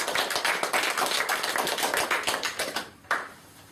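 A small audience applauding, a dense patter of hand claps that stops about three seconds in, followed by a single sharp knock.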